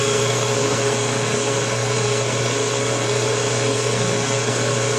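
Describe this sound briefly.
Metal lathe spinning up and running with a steady gear whine while a radius cutter machines the cone breech on a rifle barrel's end.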